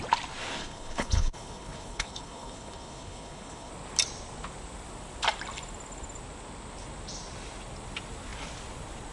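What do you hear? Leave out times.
Water lapping and sloshing against a small boat.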